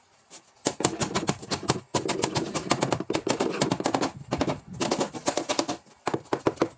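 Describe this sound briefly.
A fast run of sharp knocks and taps on the wooden cabinet frame, as from hammering or tapping with a hand tool.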